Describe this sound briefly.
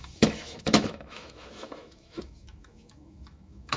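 Hard plastic clicks, knocks and scraping of a Makita 18 V battery pack being unlatched and slid off a cordless hammer drill.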